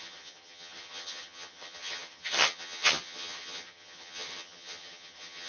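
Clear plastic packaging bag crinkling and rustling as it is handled, with two louder crackles a little under two and a half seconds in and about half a second apart.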